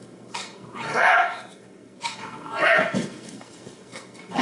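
A small dog barking three times, about a second and a half apart, in play with a cat.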